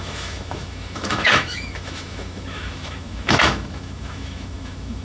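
Two short clunks about two seconds apart, the second a quick double knock, over quiet room tone.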